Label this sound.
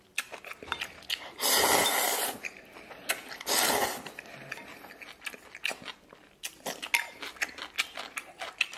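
noodle slurping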